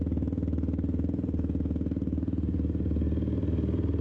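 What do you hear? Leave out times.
Freshly rebuilt Honda TRX450 single-cylinder four-stroke ATV engine, with a ported OCP head and stage three cam, idling steadily while still cold just after start-up.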